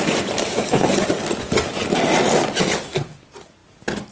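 Cardboard box being opened by hand: scraping, rubbing and small clicks of cardboard flaps and packing for about three seconds. A short quiet gap follows, then a brief rustle near the end.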